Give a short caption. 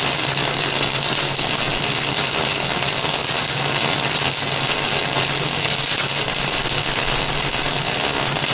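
Electric arc welding on steel: a continuous crackling, sputtering arc over a steady low hum, swelling louder a few times.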